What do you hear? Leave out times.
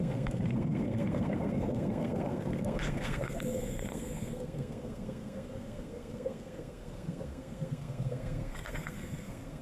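Scuba diver breathing out through a regulator underwater.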